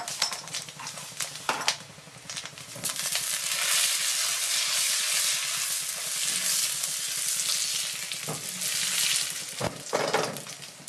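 Cumin and shahi jeera seeds sizzling in hot ghee and oil in a kadai, stirred with a spatula. A few sharp taps near the start, then the sizzle swells loud about three seconds in and stays steady for several seconds. This is the seeds crackling in the tempering fat.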